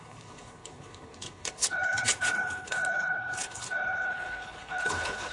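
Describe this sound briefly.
Ignition keys jangle and click in a 2000 Ford Excursion's lock.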